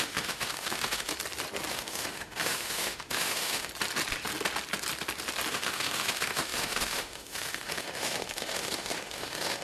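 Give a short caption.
Grey plastic poly mailer bag crinkling and rustling as hands rub, squeeze and tug at it to open it, close to the microphone. The crinkling is nearly continuous, with a few short breaks.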